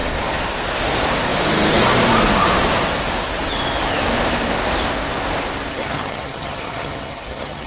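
Steady outdoor noise wash, with a few faint short high chirps and a faint low steady hum coming in about halfway through.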